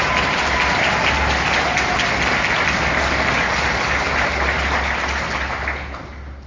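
Audience applauding steadily, dying away over the last second.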